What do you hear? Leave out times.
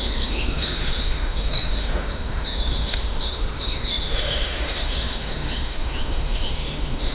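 Several songbirds singing, with repeated high trills and chirped phrases, over a steady low rumble.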